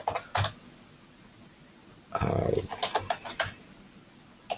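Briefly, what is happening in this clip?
Computer keyboard typing in several short bursts of key clicks as passwords are entered at a command prompt.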